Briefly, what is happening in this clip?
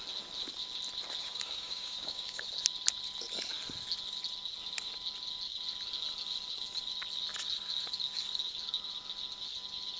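A steady high-pitched night chorus of calling creatures.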